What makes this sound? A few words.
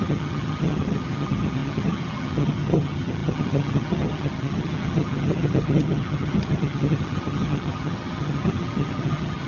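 machine hum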